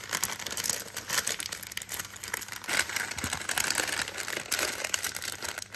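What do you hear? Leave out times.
Parchment paper being folded and creased by hand around a banana-leaf parcel, crinkling and rustling with sharp crackles now and then.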